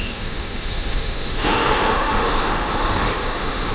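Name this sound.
breathing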